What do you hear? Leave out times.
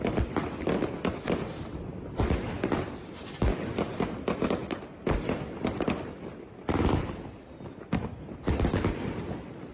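Alpha Fireworks Venom firework going off.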